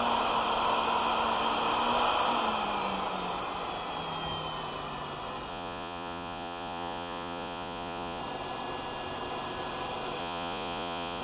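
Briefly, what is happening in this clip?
Power drill boring a Walter HSS twist bit dry, without lubrication, into a hardened spring-steel leaf spring. The motor starts suddenly with a steady whine.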